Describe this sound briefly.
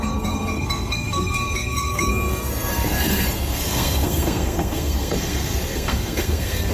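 EMD GP9R diesel locomotive blowing its air horn for a grade crossing: four blasts.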